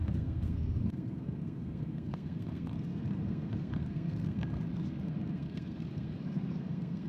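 Airliner cabin noise while taxiing, heard from inside: a steady low rumble of the jet engines and rolling aircraft. The deepest part of the rumble drops away about half a second in.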